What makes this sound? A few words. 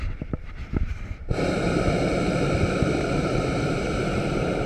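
balloon burner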